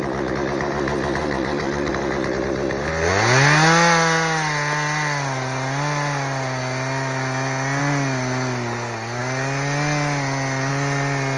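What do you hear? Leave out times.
Chainsaw idling.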